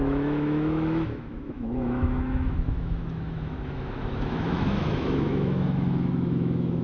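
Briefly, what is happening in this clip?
Supercharged 6.2-litre V8 of a Cadillac CTS-V through a Corsa X-pipe and Corsa mufflers. It runs at a steady low note.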